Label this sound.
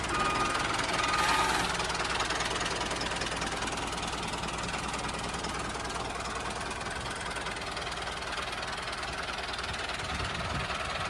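tractor engine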